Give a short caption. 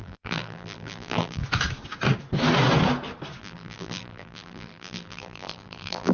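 Wood and tools being handled, with scattered sharp knocks and clatter.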